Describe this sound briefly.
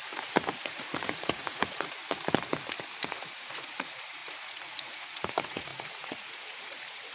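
Rain falling: a steady hiss with many irregular sharp taps of drops landing close by.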